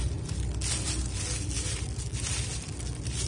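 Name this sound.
plastic bag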